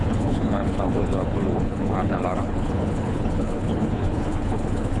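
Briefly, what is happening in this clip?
Steady drone of a Hino RK coach's engine and tyres at highway speed, heard from inside the cabin.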